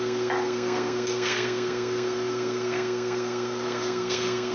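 Steady electrical hum with a few faint clicks and rustles scattered through it.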